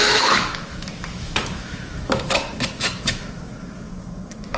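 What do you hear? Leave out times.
A Bauer cordless drill runs with a steady whine while drilling a hole in the Corvette's decklid.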